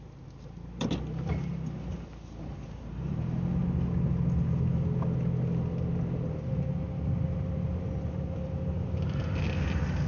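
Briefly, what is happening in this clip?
A 1985 Cadillac Cimarron's engine heard from inside the cabin while driving.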